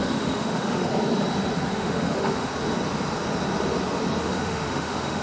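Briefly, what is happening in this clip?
Ingersoll Rand CM470 crawler drill rig's diesel engine running steadily while the hydraulic drill mast and boom are moved.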